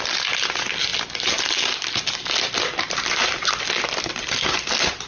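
Foil wrapper of a Panini Adrenalyn XL trading-card booster pack crinkling as it is torn open by hand, a dense crackle that dies away shortly before the end.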